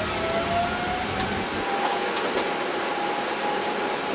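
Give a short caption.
Boeing 777-200ER cockpit noise.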